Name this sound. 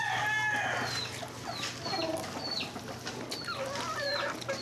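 rooster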